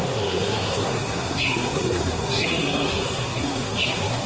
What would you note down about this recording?
Sounds of the backyard on a spring day